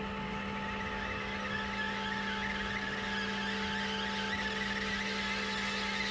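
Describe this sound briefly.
Rollback tow truck's engine and hydraulic winch running as the winch cable pulls a damaged car up the flatbed.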